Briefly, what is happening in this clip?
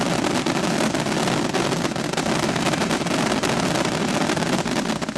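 Fireworks finale.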